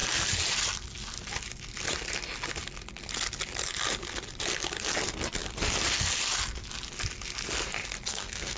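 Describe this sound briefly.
Foil wrappers of 2018 Bowman baseball card packs crinkling and tearing as the packs are opened and the cards handled, in repeated bursts.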